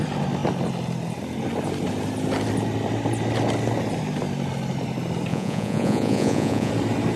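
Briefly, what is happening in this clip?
Small motor scooter engine running under way, its pitch rising and falling repeatedly as the rider speeds up and slows down.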